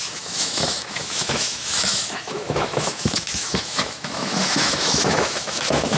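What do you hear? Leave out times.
Large cardboard box, with the printer packed in foam inside, being tipped over and turned upside down on a wooden table: cardboard scraping and rustling with repeated knocks and thumps.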